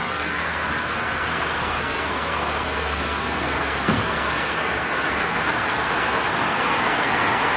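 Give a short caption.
Passing road traffic.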